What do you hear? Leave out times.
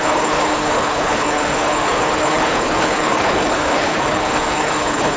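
Electric motor and propeller of a 1.5 m Eagle Wing RC plane, heard through the plane's own audio/video link over a steady hiss.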